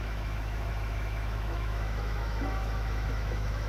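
BMW F10 M5's twin-turbo V8 idling with a steady low hum.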